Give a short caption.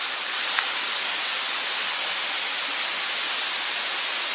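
Mountain stream water rushing and splashing over a small waterfall among rocks, a steady rushing sound.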